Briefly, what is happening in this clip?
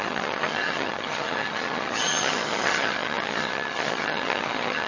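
Steel wheels of VIA Rail HEP-II passenger cars rolling out over track switches.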